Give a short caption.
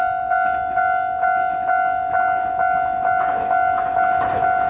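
Japanese level-crossing warning bell ringing in a rapid, even repeat.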